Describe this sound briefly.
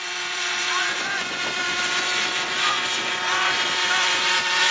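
Model helicopter's engine and rotor running steadily in flight: a loud, even whine made of many steady tones.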